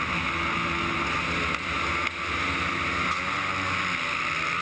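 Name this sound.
dirt bike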